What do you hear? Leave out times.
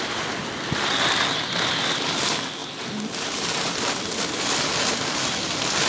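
Heavy wind-driven storm rain hitting a moored sailing yacht's deck and canvas, swelling and easing in gusts.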